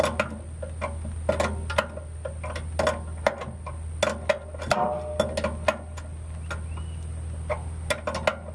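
Hand wrench working a bolt on a chipper shredder's frame: irregular sharp metallic clicks, one to three a second, as the wrench is swung and reset on the bolt while it is tightened down by hand.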